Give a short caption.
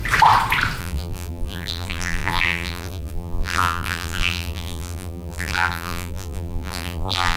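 Bath water sloshing and splashing as someone moves in a filled bathtub.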